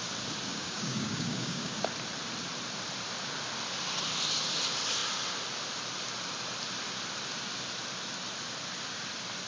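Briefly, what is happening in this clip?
Heavy rain falling steadily on pavement and foliage, a constant hiss.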